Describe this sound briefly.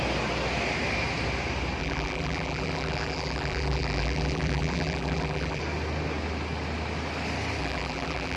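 Mitsubishi 'umplung' truck's diesel engine idling steadily, a continuous low hum.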